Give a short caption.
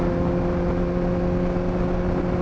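Kawasaki ZX-14R's inline-four engine pulling away from a stop.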